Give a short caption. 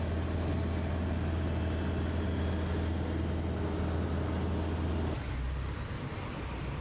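Small bush plane's piston engine and propeller droning steadily, heard from inside the cabin in flight.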